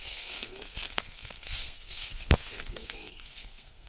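Dry bamboo leaf litter crackling and rustling as a person shifts and steps on it, with many small irregular clicks and one sharp snap about two and a half seconds in.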